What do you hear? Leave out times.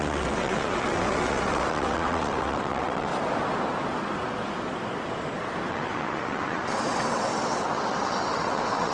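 Busy city-street traffic: a steady wash of cars and buses passing.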